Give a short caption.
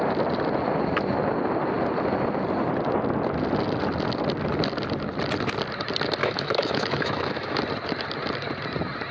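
Wind rushing over the microphone of a mountain e-bike's action camera on a fast descent, with the knobby tyres crunching over loose rock and frequent clicks and rattles from stones and the bike.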